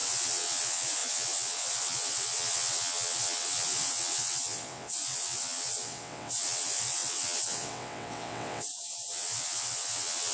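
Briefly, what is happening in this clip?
Compressed-air paint spray gun hissing steadily as it lays a coat of white sealer on a car hood.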